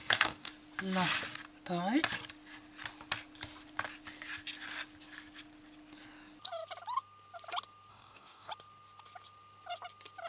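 Felt-tip marker squeaking on corrugated cardboard in short strokes as lines are ruled along a metal ruler, over a faint steady tone.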